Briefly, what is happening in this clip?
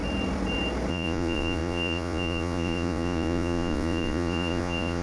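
A Liebherr LTM 1800 mobile crane's diesel engine running under load while the boom slews, with steady hums that shift in pitch.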